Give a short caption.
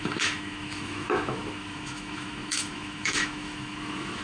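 Small sharp plastic clicks and taps, scattered and irregular, from hands handling a little bottle and a plastic syringe used to fill a model locomotive's smoke generator, over a faint steady hum.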